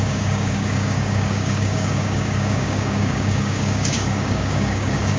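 A wooden spoon stirring thickening soup in a pan, faint against a steady low hum, with one faint tick about three and a half seconds in.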